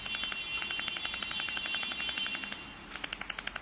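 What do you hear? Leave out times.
Pulsed fiber laser welder firing on a flange pipe, each pulse a sharp tick in a fast, even rattle that breaks off briefly several times and starts again.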